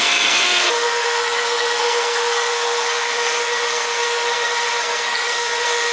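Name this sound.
power drill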